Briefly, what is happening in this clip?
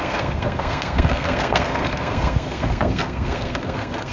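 Granular fertilizer pouring out of plastic sacks into a large tub: a steady hiss of granules falling onto the heap, with many small ticks, and the sacks rustling as they are handled.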